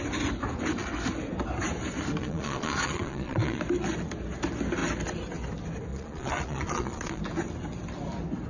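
Cardboard pet carrier being opened by hand: its locking handle tabs and flaps rub and scrape against each other in short, irregular rustles.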